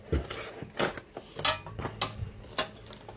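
Clear plastic insert tray of a Pokémon TCG tin being handled and lifted out, giving scattered sharp plastic clicks and light clatter.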